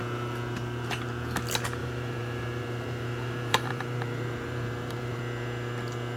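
Steady electrical hum in a machine shop, with a few faint clicks about one and a half and three and a half seconds in.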